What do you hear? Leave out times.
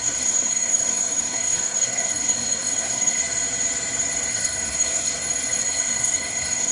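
Hankook Protec 9-NC CNC lathe boring the inside of a metal cylinder bracket with a carbide-insert boring bar: steady machine whine with several held tones over cutting noise.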